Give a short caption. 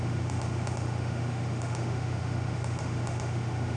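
Scattered clicks from a computer mouse and keyboard, some in quick pairs, over a steady low hum.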